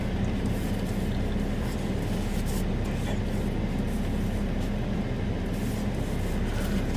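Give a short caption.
Steady low hum and rumble inside a stationary car, as from its engine idling, with a few faint ticks.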